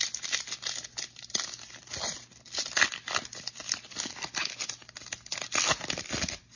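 Foil wrapper of a trading card pack crinkling and tearing as it is ripped open by hand: a rapid, irregular crackle that stops just before the end.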